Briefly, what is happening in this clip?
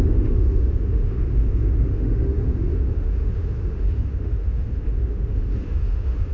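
Wind buffeting the microphone over open water, with a jet airliner passing overhead.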